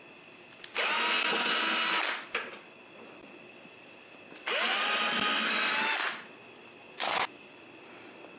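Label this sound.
cordless drill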